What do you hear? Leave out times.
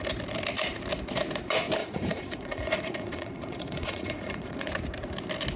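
A plastic 3x3 Rubik's cube being turned by hand: irregular clicking and clacking of the layers as they rotate.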